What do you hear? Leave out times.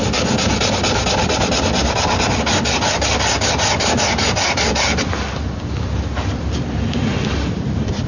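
A brush scrubbing charcoal into paper in quick, rhythmic back-and-forth strokes.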